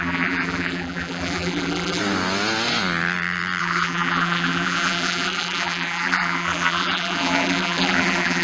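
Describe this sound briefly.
Motocross dirt bikes racing past one after another, their engines revving up and dropping back repeatedly as the riders go through the corners.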